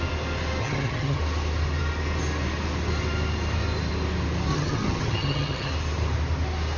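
Steady low mechanical hum in the background, unchanging throughout.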